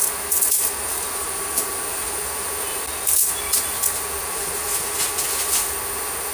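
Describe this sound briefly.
Water boiling in a frying pan, a steady bubbling hiss over a faint hum.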